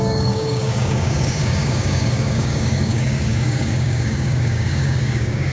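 Two diesel locomotives passing close by, their engines running with a loud, steady low rumble; the horn trails off about half a second in.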